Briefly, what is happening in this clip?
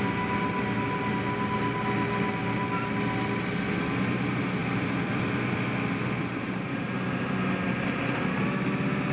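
New Holland tractor's diesel engine running steadily under load as it pulls a trail groomer, a low, even drone heard from inside the cab.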